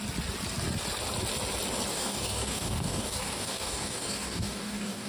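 Water spraying in a steady hiss from a rusted-through hole in an outdoor wood boiler's water jacket, gushing out after the corroded spot was touched. A single light knock near the end.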